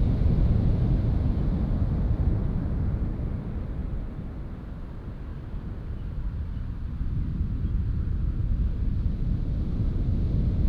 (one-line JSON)
{"title": "太麻里海岸, Taitung County - at the seaside", "date": "2018-04-03 17:15:00", "description": "at the seaside, Bird cry, Sound of the waves, Beach, traffic sound", "latitude": "22.61", "longitude": "121.01", "altitude": "6", "timezone": "Asia/Taipei"}